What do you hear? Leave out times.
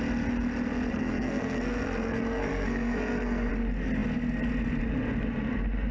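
Race car engine heard from on board at racing speed, its pitch climbing and dipping repeatedly as the car accelerates and backs off, over a steady low rumble.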